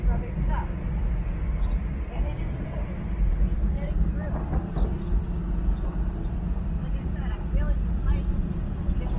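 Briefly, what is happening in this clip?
Inside the cabin of a classic BMW at highway speed: steady engine and road noise, a continuous low drone.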